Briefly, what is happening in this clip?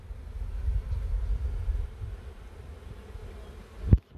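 Honeybees of a shaken-down swarm buzzing as a steady hum while they walk into the hive after their queen.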